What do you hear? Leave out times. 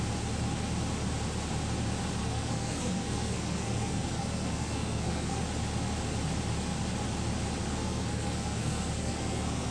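A 2012 Gillig Low Floor transit bus standing with its engine idling, heard inside the cabin: a steady low hum under an even hiss that does not change.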